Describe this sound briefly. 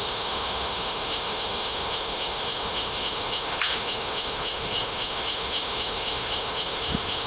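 Insects chirping.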